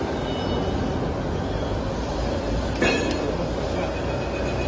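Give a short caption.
Uncoiler's electric motor drive running steadily as the unloaded expanding mandrel turns.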